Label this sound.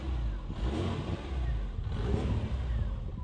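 car engine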